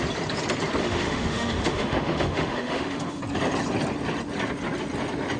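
Hyundai crawler excavator's diesel engine running while its screener bucket works, with constant clattering of stones and soil shaken inside the bucket as the soil pours out. A steady droning tone joins about halfway through.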